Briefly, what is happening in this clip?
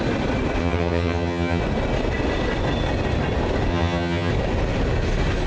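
Freight cars of a long mixed freight train rolling steadily past: a continuous rumble of steel wheels on the rails, with faint high squealing tones from the wheels.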